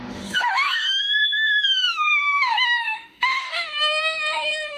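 Husky-type dogs howling: one long howl that rises and then falls, then, about three and a half seconds in, a second, lower howl that holds steady.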